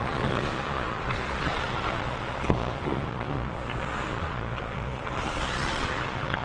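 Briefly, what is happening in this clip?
Ice hockey skates scraping and carving across the ice in repeated swishes, with a few sharp clacks of sticks and puck, over a steady low hum.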